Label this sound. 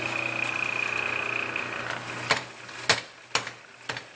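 power hammer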